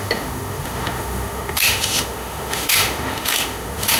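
Four sharp metallic clicks as a stainless steel push-button salt and pepper grinder is handled and pulled apart for filling.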